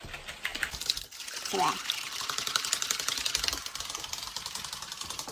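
Eggs being beaten with a coil whisk in a small bowl: a fast, even run of clicks and scrapes as the whisk strikes the bowl, to make them fluffy.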